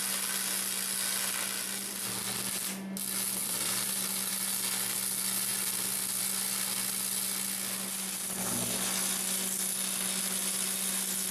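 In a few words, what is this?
band saw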